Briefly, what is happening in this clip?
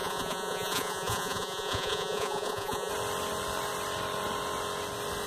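Steady hum of a small motor, holding one even pitch with a light hiss over it.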